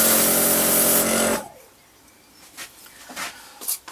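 Small airbrush compressor running with a steady hum and a hiss of air, cutting out about one and a half seconds in and winding down in pitch. A few faint clicks follow before it starts up again at the very end.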